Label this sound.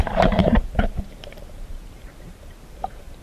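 water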